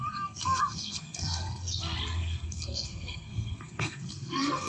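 Birds chirping in short, quick sweeping notes, with a single sharp knock about four seconds in.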